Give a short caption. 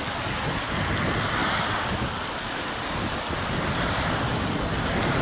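Water from a small spring pouring over a rock face and splashing below, a steady loud rushing hiss. Wind buffets the microphone in low rumbling gusts several times.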